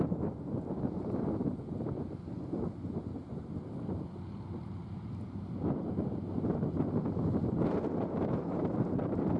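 Wind buffeting the microphone: a gusty rumbling noise that eases for a couple of seconds around the middle and then picks up again.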